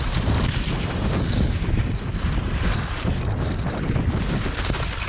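Strong wind buffeting the microphone: a loud, unsteady low rumble with hiss over it.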